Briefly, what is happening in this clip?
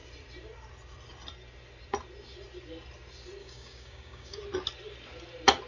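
Knife blade clicking against a stone countertop as it cuts rolled spinach pasta dough into noodle strips: a few faint, sharp clicks spread out.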